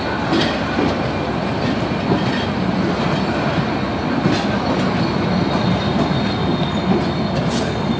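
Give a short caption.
Passenger train coaches rolling past the platform.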